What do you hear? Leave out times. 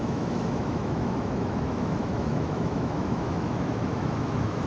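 Steady, rumbling outdoor background noise with no distinct source, slowly growing a little louder.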